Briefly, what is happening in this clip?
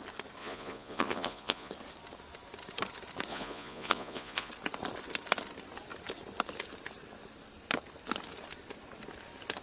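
Insects droning steadily at a high pitch, with irregular sharp clicks and knocks throughout.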